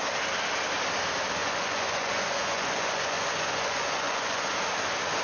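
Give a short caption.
Steady, even rushing noise like running water.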